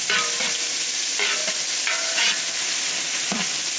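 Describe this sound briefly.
Green chillies, and later sliced onions, sizzling in hot oil in a large aluminium pot while a metal ladle stirs and scrapes the pot in repeated strokes.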